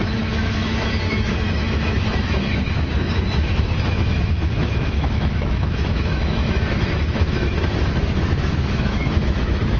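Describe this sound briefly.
CN mixed freight train's boxcars and tank cars rolling past at trackside: steady noise of steel wheels running on the rails, with no break or change in level.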